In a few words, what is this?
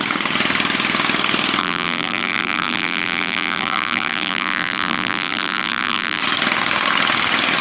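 boat engine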